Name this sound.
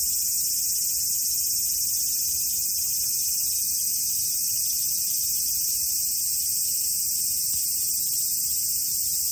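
insects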